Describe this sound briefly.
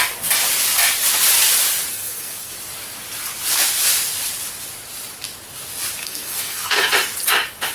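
Thin plastic sheeting rustling and crinkling as it is unfolded and pressed onto double-stick tape along the top of a wall.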